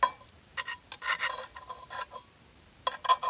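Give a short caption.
A knife sawing through a cooked steak in a skillet, the blade scraping on the pan in several short rasping bursts.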